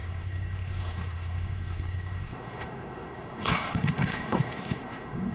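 An axe strikes a log once with a sharp, loud crack about three and a half seconds in while firewood is being split, followed by a few lighter wooden knocks.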